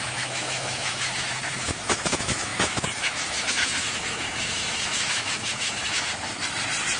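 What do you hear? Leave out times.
Air gun blowing long hissing blasts of air over an old vacuum-tube TV chassis to clear off dust.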